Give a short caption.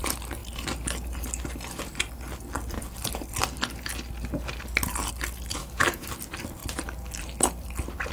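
Close-up chewing and biting of sweet-spicy gochujang-glazed fried chicken (dakgangjeong), with irregular crunching crackles throughout.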